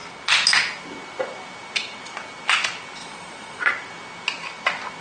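A run of sharp plastic clicks and taps as AA batteries are pressed into a Samsung smart remote's spring-contact battery compartment and its back cover is snapped on, loudest about half a second and just under two and a half seconds in.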